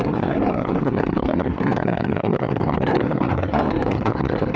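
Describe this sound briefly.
Steady wind rush buffeting the microphone over the drone of an AirCam open-cockpit twin-engine light aircraft in flight.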